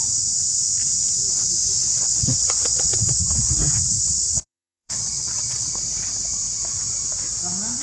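Steady, loud, high-pitched drone of insects in the forest canopy, with a burst of dry-leaf rustling and crackling underfoot about two and a half to four seconds in. The sound cuts out for half a second about four and a half seconds in, then the insect drone resumes.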